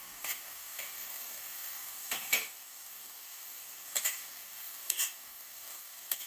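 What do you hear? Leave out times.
Kangkong and pork frying in a wok with a steady sizzle.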